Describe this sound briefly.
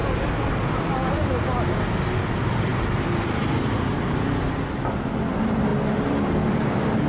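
Busy city street traffic.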